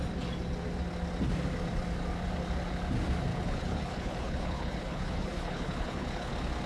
Praha-Vršovice railway station (Nádraží Praha-Vršovice) is a railway station located in Prague 4 at the edge of Vršovice and Nusle districts, The station is located on the main line from Praha hlavní nádraží to České Budějovice, and the local line to Dobříš and Čerčany via Vrané nad Vltavou. This is the area under the Bohdalec hill with locomotive depo and turntable.
Binaural recording
17 July 2013, 16:08